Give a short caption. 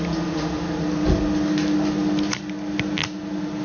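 Bathroom extractor fan running with a steady hum, heard in a small tiled room.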